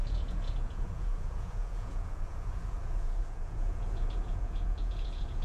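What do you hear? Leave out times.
Volvo Penta IPS pod-drive diesel engines running at low maneuvering speed under joystick control, heard inside the cabin as a steady low rumble, with faint high chirps now and then.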